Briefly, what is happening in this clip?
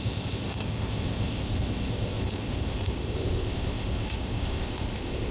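A handful of sharp clicks and taps from oil-filter parts being handled.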